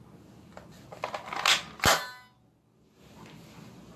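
Iron Man Nerf dart blaster being primed and fired: a few light plastic clicks, a louder rattling slide stroke about one and a half seconds in, then one sharp snap of the shot just after two seconds.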